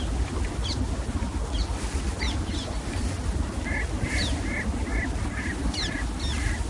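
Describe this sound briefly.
Wild birds calling faintly in open country.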